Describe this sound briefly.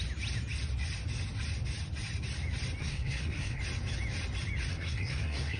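Horseweed hand-drill spindle spun back and forth between the palms, its tip grinding in a tulip poplar fireboard with a steady rubbing: burning in a new divot for a friction fire.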